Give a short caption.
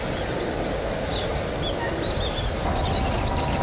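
Outdoor ambience: a steady background hiss with small birds chirping on and off.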